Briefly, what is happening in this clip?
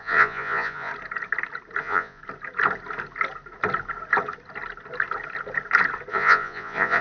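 Small waves lapping and slapping against a Laser dinghy's hull as it sails, an irregular run of quick splashy knocks over a steady watery wash.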